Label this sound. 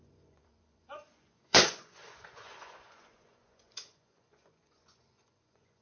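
shotgun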